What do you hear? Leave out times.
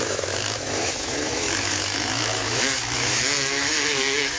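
Several dirt bike engines running and revving loudly.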